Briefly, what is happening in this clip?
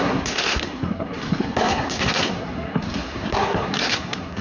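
Fireworks going off in a dense string of bangs and crackles, some with a trailing echo.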